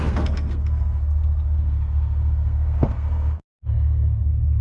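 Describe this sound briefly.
Pickup truck engine idling steadily.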